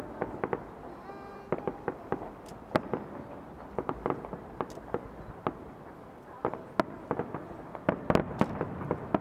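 Aerial fireworks shells bursting in a display: a stream of sharp bangs and crackles, thickening into a dense volley about seven and a half seconds in.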